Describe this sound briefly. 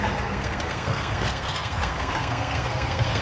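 Hornby RailRoad Plus Class 37 OO-gauge model locomotive running steadily around the track hauling coaches: a constant motor hum with wheels rolling and faintly clicking on the rails.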